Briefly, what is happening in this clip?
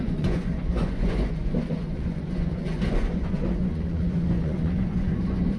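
Heritage Brisbane drop-centre electric tram running, heard from inside its open car: a continuous low rumble of wheels on rail with frequent clicks and rattles.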